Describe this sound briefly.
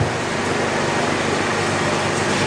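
Steady background room noise in a lull in speech: an even hiss with a faint low hum, holding at one level throughout.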